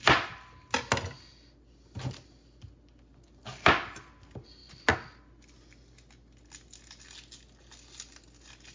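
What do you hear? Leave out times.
Chef's knife cutting through an onion on a plastic cutting board, with several sharp knocks of the blade on the board.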